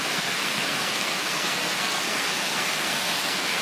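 Steady, even hiss of background noise with no distinct event in it.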